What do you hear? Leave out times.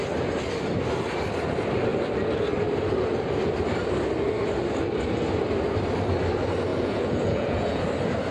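A CN double-stack intermodal train's well cars rolling past at close range: a steady loud rolling noise of steel wheels on rail.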